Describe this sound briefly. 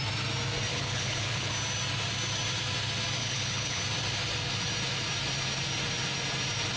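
Turbocharger of a diesel-electric locomotive engine running.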